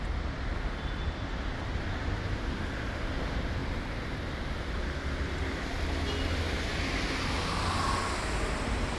Ascolto il tuo cuore, città. I listen to your heart, city. Several chapters **SCROLL DOWN FOR ALL RECORDINGS** - Evening walk with bottles in the garbage bin in the time of COVID19 Soundwalk
"Evening walk with bottles in the garbage bin in the time of COVID19" Soundwalk
Chapter XCVII of Ascolto il tuo cuore, città. I listen to your heart, city
Thursday, June 4th 2020. Short walk in San Salvario district including discard of bottles waste, eighty-six days after (but day thirty-two of Phase II and day nineteen of Phase IIB and day thirteen of Phase IIC) of emergency disposition due to the epidemic of COVID19.
Start at 6:01 p.m. end at 6:24 p.m. duration of recording 22'45''
The entire path is associated with a synchronized GPS track recorded in the (kml, gpx, kmz) files downloadable here: